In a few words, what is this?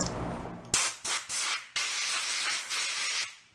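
air blow gun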